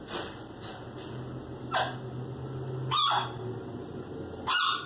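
Parrot imitating a human cough, giving a few short, harsh cough sounds, three of them clear, about a second and a half apart, the middle one loudest.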